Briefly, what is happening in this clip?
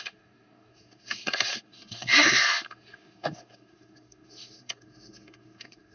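Handling noise as a box of Magic cards is rummaged.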